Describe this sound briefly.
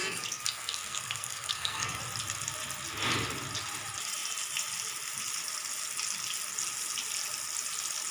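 Stuffed raw bananas sizzling as they shallow-fry in hot oil.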